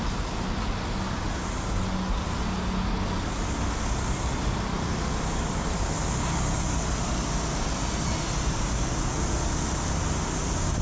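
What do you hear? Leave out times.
Steady rumble of road traffic, with a constant high hiss above it.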